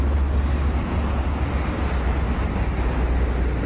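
Steady toll-road traffic noise: passing cars and trucks blend into one even wash over a heavy low rumble.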